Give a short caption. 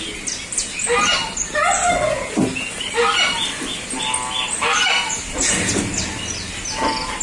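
Several captive birds calling in an aviary: many short, high chirps overlap throughout.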